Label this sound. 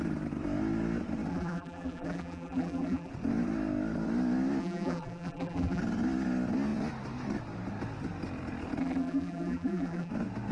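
dirt bike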